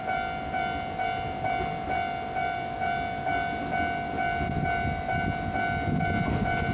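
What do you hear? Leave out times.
Japanese level-crossing warning alarm ringing steadily.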